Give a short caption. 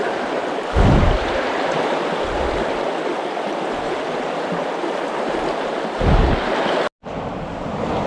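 Steady rushing of flowing stream water, with a few low thumps on the microphone.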